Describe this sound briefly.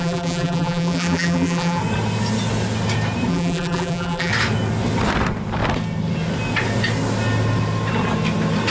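Steady low drone of a crab boat's engine and machinery. Scattered metal knocks and clanks of steel crab pots and gear on deck come through it, several times.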